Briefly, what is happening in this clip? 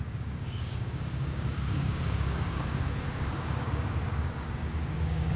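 Road traffic passing, a low rumble that swells and fades several times as vehicles go by, with a few short bird calls over it.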